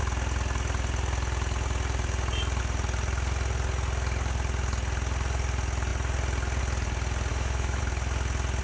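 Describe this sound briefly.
ATV engine idling steadily, a loud, even hum that holds the same pitch throughout with no revving.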